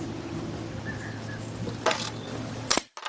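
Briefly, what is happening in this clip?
Pneumatic nail gun firing brads into pine boards: sharp single shots scattered throughout, several in quick pairs, with quieter handling of the wood between them.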